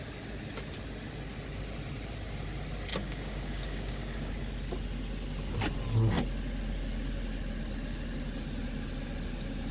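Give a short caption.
Steady idle hum of a 2015 Audi S5's 3.0 TFSI V6, heard from inside the cabin with the climate fan running. A few sharp clicks and an electric motor whirr come from the power sunroof being worked.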